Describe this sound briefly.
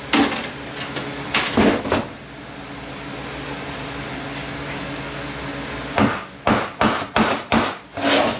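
Power tool spinning out the 231J transfer case's case-half bolts in four short bursts.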